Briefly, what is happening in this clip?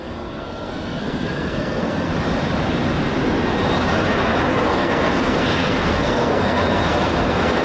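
Airbus A330-300 jet airliner's twin engines spooling up for takeoff.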